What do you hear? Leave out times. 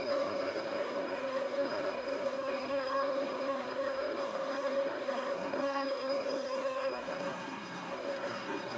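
Vacuum cleaner running steadily.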